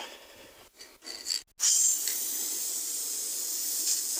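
Aerosol can of VHT copper gasket cement spraying onto a copper head gasket: a steady hiss that starts sharply about two seconds in and keeps going.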